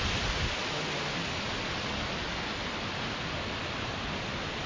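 Ravana Falls waterfall: a loud, steady rush of falling water.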